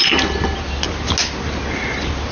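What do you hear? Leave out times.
Eggs tapped and cracked open over small ceramic bowls with a few sharp clicks.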